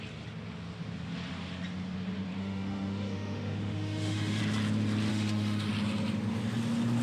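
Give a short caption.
Race trucks' turbo-diesel engines running as the trucks race past.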